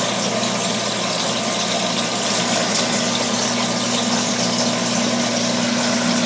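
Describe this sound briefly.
Steady hum and water noise of aquarium pumps and circulating water.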